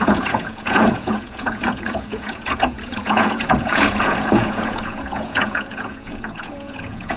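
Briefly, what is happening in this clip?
Sea kayak being paddled: paddle blades dipping and water splashing and slapping against the hull and deck in quick, irregular splashes.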